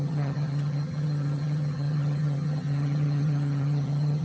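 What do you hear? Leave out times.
Steady machinery hum from a CNC machine-tending cell: a low drone with a fainter higher tone and a thin high whine.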